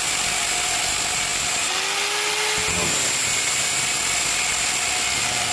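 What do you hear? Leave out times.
A hand file scrapes in a few even strokes across a small steel crescent clamped in a vise.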